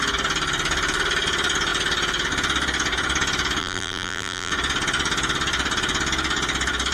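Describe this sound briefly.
Outrigger fishing boat's engine running steadily under way, a rough, even chugging.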